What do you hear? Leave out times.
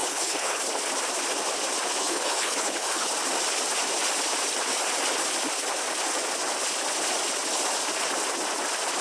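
Alpine waterfall pouring onto rocks: a loud, steady rush of falling water.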